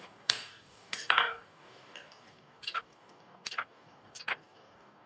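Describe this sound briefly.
Hand hammer striking red-hot iron on an anvil, each blow a sharp metallic clink.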